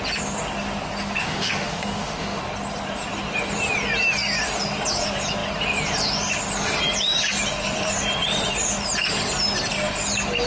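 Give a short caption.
A flock of starlings chattering: many short overlapping whistles, clicks and rising and falling chirps, over a faint steady low hum.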